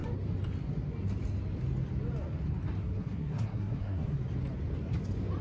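Wind on the phone's microphone, a steady low rumble, with faint indistinct voices of people in the background.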